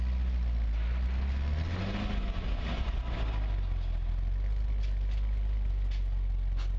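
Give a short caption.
Factory exhaust of a 2011 Corvette Z06's 7.0-litre V8, heard from between the mufflers.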